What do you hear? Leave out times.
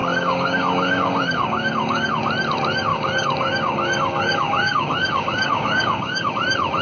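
Police cruiser siren heard from inside the car, in a fast yelp.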